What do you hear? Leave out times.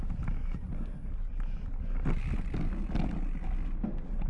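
Specialized Stumpjumper Evo mountain bike ridden over a rough dirt trail, heard from a handlebar-mounted camera: a steady rumble of tyres and frame with many small clicks and knocks from bumps and rattling parts.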